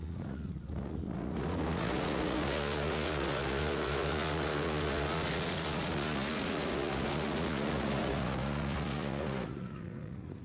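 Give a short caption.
Harley-Davidson V-Rod's liquid-cooled V-twin revved up and held at high revs in a burnout, the spinning rear tyre adding a loud hiss.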